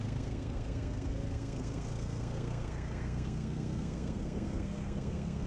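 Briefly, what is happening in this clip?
Go-kart engine running at racing speed close to the microphone, its pitch rising and falling with the throttle through the corners and straights.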